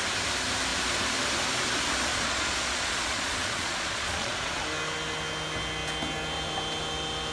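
Concrete mixer truck running while it discharges concrete down its chute into a footing form: a steady mechanical rush of engine and turning drum. About four and a half seconds in it settles into a steadier hum with a clear fixed tone.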